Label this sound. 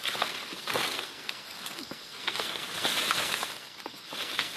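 rustling grass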